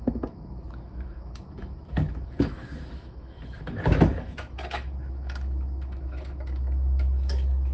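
Handling noise: scattered clicks and knocks as a corded handheld microphone and its cable are moved about, with one louder knock about four seconds in. A low rumble builds from about halfway through.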